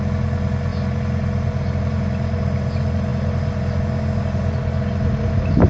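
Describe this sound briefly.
KUHN SW 4014 AutoLoad bale wrapper wrapping a square bale in stretch film.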